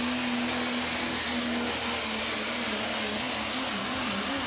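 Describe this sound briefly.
A super stock diesel pickup's engine at full throttle pulling a weight transfer sled, with a high turbo whistle that climbs slowly through the pull.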